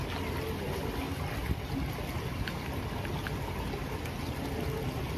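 Steady wind noise rumbling on the microphone, with a few faint distant voices and light clicks.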